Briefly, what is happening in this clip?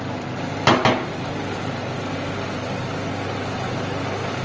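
Wooden spoon stirring stewing cabbage in a stainless steel pot over a steady sizzle.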